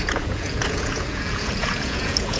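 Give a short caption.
Wind rumbling and buffeting on the microphone, with a few faint clicks.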